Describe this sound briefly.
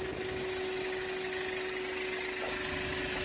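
Kia Bongo III wrecker's diesel engine idling steadily.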